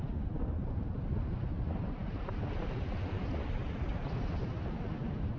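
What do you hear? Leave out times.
Wind buffeting the microphone of a rider moving along on an electric unicycle: a steady, deep rushing noise.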